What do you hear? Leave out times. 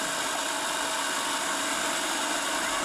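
Kenwood food processor's electric motor running steadily as it purées tomatoes, its whine shifting to a new pitch several times.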